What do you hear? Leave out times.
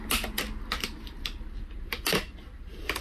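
Plastic front bezel of an HP 15 laptop screen being pried off the display panel: irregular sharp clicks and snaps as it comes away from its glue.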